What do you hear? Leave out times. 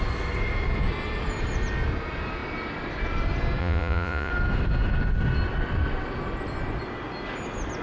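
A train running past.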